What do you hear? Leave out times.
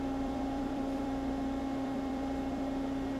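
Steady machinery drone: one constant mid-pitched hum with fainter higher tones over a low rumble, unchanging throughout.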